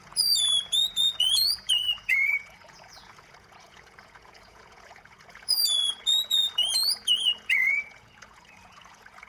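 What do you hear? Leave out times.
Oriental magpie-robin singing.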